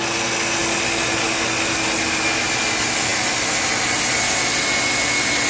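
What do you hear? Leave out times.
A few light knocks as the zero-clearance fence is handled.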